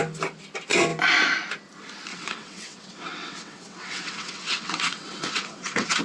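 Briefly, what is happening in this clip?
Scattered clicks and knocks of hand tools and metal parts being handled during work on a motorcycle's front fender, with a few sharper knocks among them.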